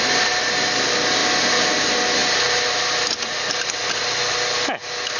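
Steady hiss with a few faint, steady whines over it from a Sharp Twincam boombox speaker, cutting off suddenly about four and a half seconds in.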